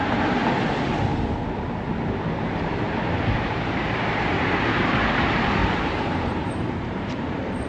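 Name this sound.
wind, car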